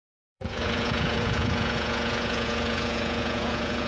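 The engine of a truck-mounted furniture lift running steadily with a constant mechanical hum, starting about half a second in, with a few light knocks in the first second and a half.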